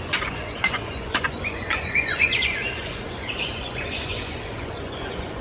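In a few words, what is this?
hoe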